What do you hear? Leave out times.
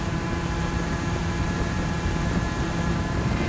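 Electric motor and pusher propeller of a Bixler foam RC plane running steadily in flight, heard from on board with wind rushing past the microphone; its hum dips and rises slightly in pitch now and then as the throttle changes.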